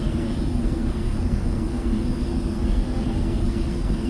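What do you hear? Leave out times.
Forest ambience: a steady insect drone with scattered faint bird chirps.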